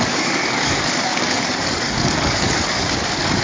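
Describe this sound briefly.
Dense, steady splashing of a mass of farmed fish thrashing and leaping at the water's surface, crowded inside a seine net as it is hauled in.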